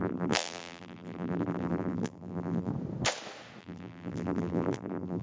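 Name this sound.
rifle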